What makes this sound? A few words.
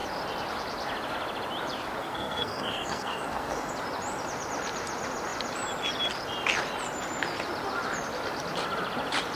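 birds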